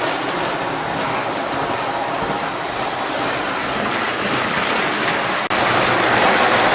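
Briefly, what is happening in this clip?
Postwar Lionel O-gauge electric train running steadily on three-rail tubular steel track.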